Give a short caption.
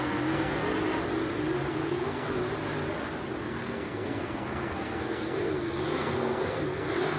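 Several steel block dirt late model race cars' V8 engines running together on the track, their pitch rising and falling as they rev and lift around the oval.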